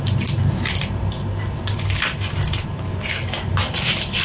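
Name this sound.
paper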